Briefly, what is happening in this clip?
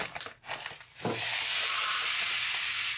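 Black lava sea salt pouring from a plastic zip bag into a plastic measuring cup: a few crinkles of the bag.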